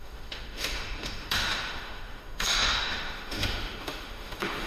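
A series of irregular knocks and thumps, about six over five seconds, some with a short ringing tail, over a low steady hum.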